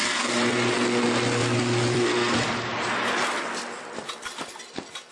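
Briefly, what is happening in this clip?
A high-voltage arc is drawn out by opening substation disconnect switch blades.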